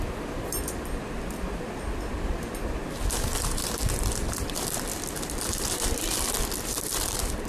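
Clear plastic wrapping crinkling and crackling as a bangle is pulled out of it, a dense crackle through most of the second half. A light click about a second in.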